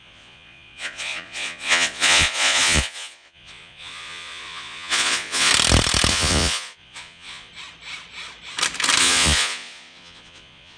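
Cordless impact wrench driving the 12-point bolts that hold a unit bearing hub to the axle knuckle. It gives three bursts of hammering, each about a second to a second and a half long, roughly three seconds apart.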